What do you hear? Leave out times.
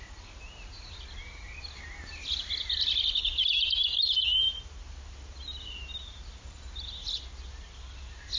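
Small birds singing.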